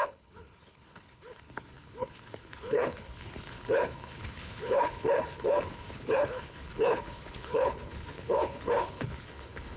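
A dog barking repeatedly: about a dozen short barks at irregular intervals, a few faint ones first and then louder ones through the middle.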